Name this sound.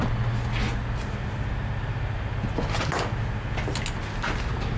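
impact driver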